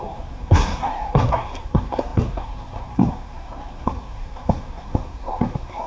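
Footsteps and knocks on a concrete patio: a sharp thump about half a second in, then lighter knocks at an uneven pace of about one or two a second.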